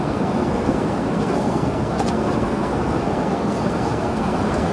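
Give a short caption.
Steady rush of shallow water draining through a breach now cleared of clogging floating plants, with a few light splashes of wading footsteps.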